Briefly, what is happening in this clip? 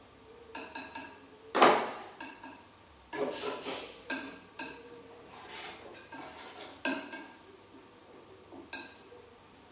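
Painting tools clinking and knocking against the palette and small jars on a painter's table while oil paint is worked: an uneven string of sharp clinks with a short ring.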